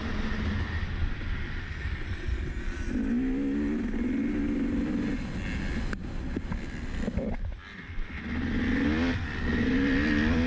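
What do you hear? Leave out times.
Motocross dirt bike engine revving hard, its pitch climbing and dropping again and again as the rider twists the throttle and shifts through the gears, with wind rumbling on the helmet microphone.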